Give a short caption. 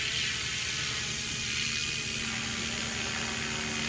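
FW450 electric RC helicopter flying overhead.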